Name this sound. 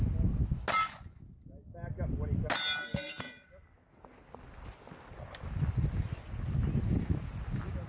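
shotgun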